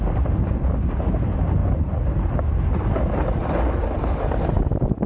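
Wind buffeting the microphone over the scrape of a snowboard sliding down hard, icy snow. From about five seconds in, the sound turns into a quick run of chattering knocks as the board skips over the ice.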